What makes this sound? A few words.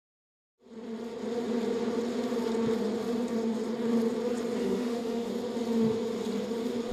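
drone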